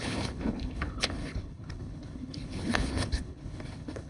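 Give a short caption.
Magazines being flipped forward by hand in a cardboard box: paper rustling and sliding.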